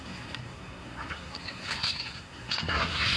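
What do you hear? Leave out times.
Kayak paddle strokes splashing and sloshing water in irregular bursts, with scattered small knocks.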